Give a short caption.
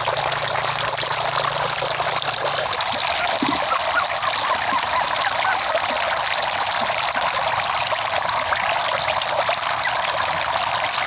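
Water spouting from clay-pot fountains and splashing into a small pond, a steady trickling and pouring.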